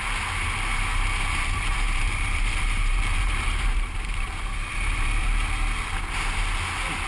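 Wind buffeting a helmet-mounted microphone as a motorcycle sidecar rig is ridden along, a steady low rumble with road and engine noise underneath.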